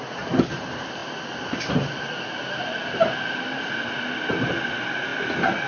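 Running sound inside an E233-series electric commuter train's motor car (MoHa E233-1226) at steady speed: a constant whine over rumbling wheel noise, with the wheels knocking over rail joints about every second and a bit, five times.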